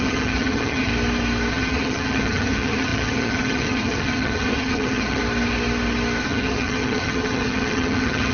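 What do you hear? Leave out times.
Film projector running: a steady motor-and-fan hum made of several constant tones over a low hiss, without change.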